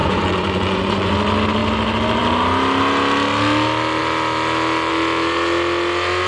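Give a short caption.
Supercharged V8 of a modified 4x4 pulling truck at full throttle under load, dragging a weight-transfer sled. Its note climbs steadily.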